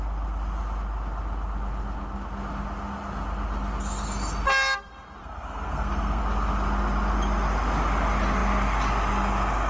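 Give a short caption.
Sri Lanka Railways S14 and S8 diesel multiple unit running past.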